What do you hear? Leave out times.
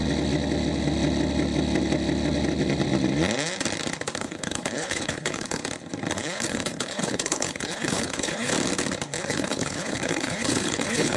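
Ford Escort WRC and Escort RS Cosworth rally cars with turbocharged four-cylinder engines accelerating hard past the roadside. The engine pitch climbs and drops again and again as they shift up through the gears. The sound cuts abruptly from one car to the next.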